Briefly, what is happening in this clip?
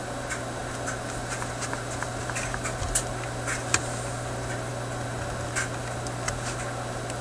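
Soldering gun humming steadily while held on to clear solder from circuit-board holes.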